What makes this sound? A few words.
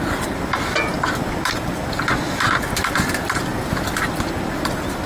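eating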